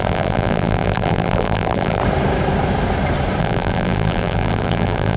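Steady low outdoor rumble with a few short sharp clicks between one and two seconds in.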